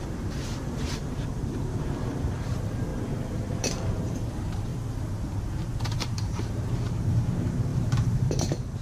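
Large scissors cutting through a cardboard sun-visor panel, with scattered snips and the card rustling and crackling as it is handled. A steady low hum runs underneath throughout.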